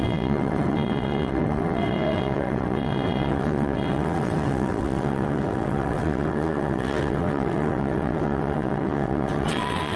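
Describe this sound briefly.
Shizuoka Railway electric train running out of a station, heard from inside the cab: a steady rumble of motors and wheels on the track.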